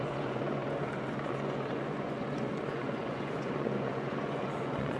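Steady engine drone with a constant low hum, unchanging in level.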